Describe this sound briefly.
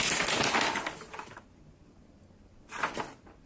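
Paper instruction manual rustling as it is unfolded and its pages are handled, in irregular bursts.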